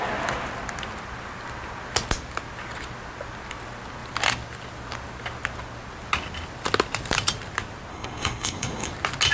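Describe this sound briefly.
Scattered small clicks and ticks as a thin pry tool works along the plastic screen bezel of a Gigabyte Aero 15 laptop, prising it away from the double-sided tape holding it to the panel.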